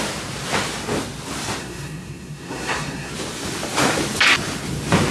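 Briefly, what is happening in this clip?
Bedding, a duvet and a cotton blanket, rustling and flapping as a bed is made, in a string of short swishes.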